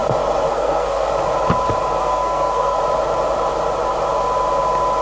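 Handheld CB radio's speaker giving a steady receiver hiss, with a click just after the start and another about one and a half seconds in, when a steady 1 kHz tone comes up and holds: the set receiving the test signal with its 1 kHz modulation on channel 20 during receiver alignment.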